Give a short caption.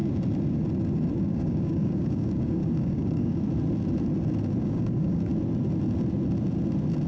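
Steady cabin noise inside a Boeing 767-400 during the climb after takeoff: an even, low rush of jet engines and airflow, with a faint steady whine above it.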